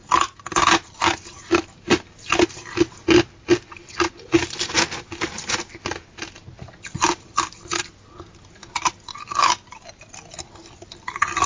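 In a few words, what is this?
ice chewing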